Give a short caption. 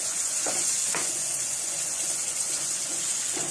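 Chicken pieces in spice paste and yogurt sizzling in a frying pan as a wooden spatula stirs them: a steady high hiss.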